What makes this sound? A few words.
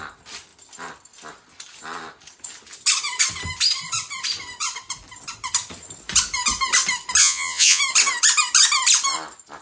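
squeaky toy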